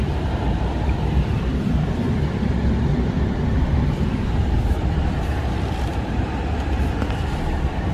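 Ram pickup truck running at low speed, heard from inside the cab as a steady low rumble.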